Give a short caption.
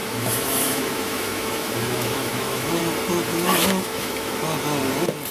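A small loudspeaker driver sitting in the neck of an empty plastic water can plays low notes that step up and down in pitch over a steady hum, with the can adding boom to the bass.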